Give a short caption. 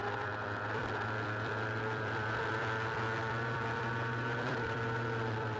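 Kawasaki ZX-6R's inline-four engine running hard at high revs, its pitch held nearly steady under racing throttle.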